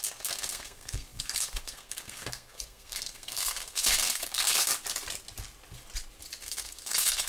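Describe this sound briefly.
Foil trading-card pack wrappers being torn open and crinkled by hand: a run of sharp crackling rustles in loud clusters with short pauses between them.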